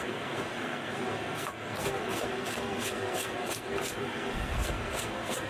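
Chinese cleaver slicing garlic cloves thinly on a wooden chopping board: quick, even knocks of the blade striking the board, about five a second.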